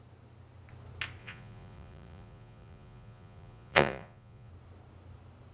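A pool cue striking the cue ball in a steep massé stroke: one loud, sharp crack about halfway through with a brief ring-out. Faint clicks of balls touching come before it and again near the end, over a steady low hum.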